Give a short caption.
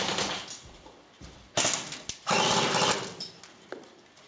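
Airsoft rifles firing on full auto: several short bursts of rapid shots with quieter gaps between them.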